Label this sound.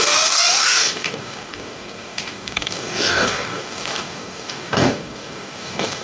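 cordless drill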